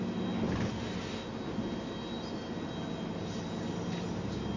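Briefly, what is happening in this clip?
City bus engine running with a steady low hum, heard from inside the passenger cabin as the bus drives along.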